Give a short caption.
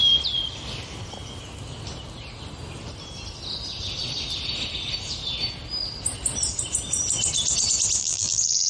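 Birdsong from a bird video playing on a television.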